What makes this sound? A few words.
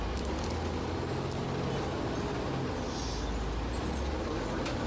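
bus engine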